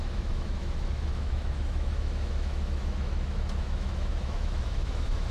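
Concrete mixer truck's diesel engine running steadily with its drum turning as it discharges concrete, a low, even rumble.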